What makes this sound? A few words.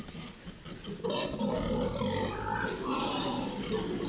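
pig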